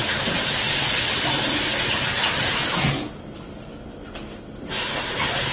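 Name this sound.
faucet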